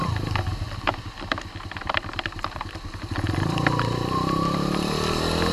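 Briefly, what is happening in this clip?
Sinnis Apache 125's single-cylinder engine while riding.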